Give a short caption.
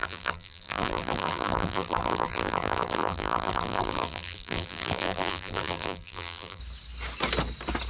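Paper crafting sounds.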